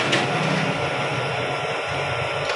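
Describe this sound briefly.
A few metal clinks.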